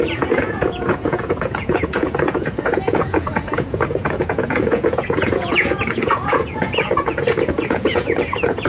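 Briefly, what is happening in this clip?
A flock of broiler chickens clucking and peeping, with many short calls overlapping one another throughout.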